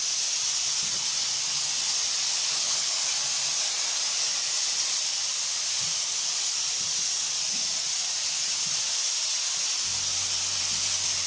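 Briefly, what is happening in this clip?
Compressed-air spray gun atomising paint in a continuous high, even hiss as it is swept along a door.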